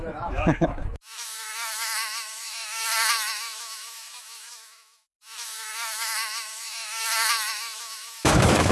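Small quadcopter drone buzzing in flight, its whine wavering up and down as the propeller speed changes, with a short break in the middle. A loud burst of noise comes about a second before the end.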